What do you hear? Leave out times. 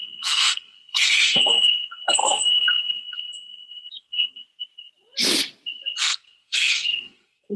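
Computer audio glitching during a call: a steady high whistle-like tone broken by short chirps and sharp bursts of hiss.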